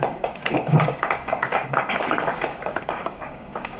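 Scattered hand clapping from a small audience, a quick irregular patter of claps that fades out over about three seconds.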